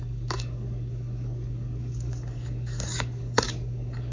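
Pokémon trading cards being handled and slid one off the front of the stack to show the next: a few short papery swishes and clicks, the sharpest about three and a half seconds in, over a steady low hum.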